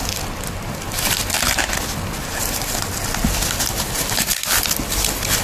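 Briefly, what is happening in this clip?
Plastic cling film, packing tape and cardboard wrapping of a parcel crinkling and tearing as it is cut and pulled open, in irregular crackles and rustles.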